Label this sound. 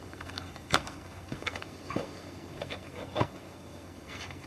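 plastic packaging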